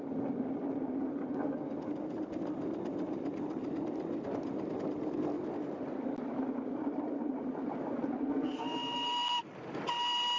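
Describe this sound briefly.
Miniature live-steam locomotive, a model of DSB's F-class engine.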